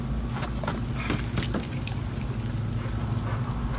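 A knife cutting through jackfruit rind on a plate while sticky pulp and pods are pulled apart by hand. It makes irregular clicks and scrapes, with a few brief high squeaks in the middle.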